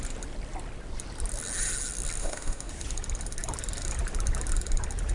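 Wind and water rumbling around a small drifting boat while a fish is played on rod and reel. About one and a half seconds in, a fast, fine ticking from the fishing reel starts and fades near the end.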